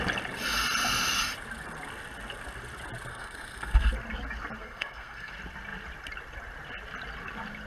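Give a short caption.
A scuba diver breathing through a regulator.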